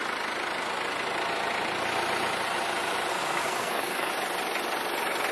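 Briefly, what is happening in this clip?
A vehicle's engine running steadily under road noise, slowly growing louder.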